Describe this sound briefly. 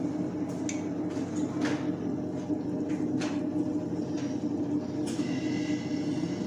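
Light clinks and knocks of a ladle against a ceramic serving bowl over a steady low hum.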